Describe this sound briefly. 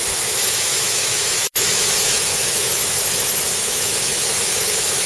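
Steady rushing of a waterfall and fast-flowing river water.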